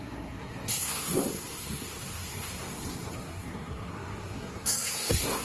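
Water-ride spray effects going off in two sudden hissing blasts, about half a second in and again about four and a half seconds in, over the steady rush of water around the raft.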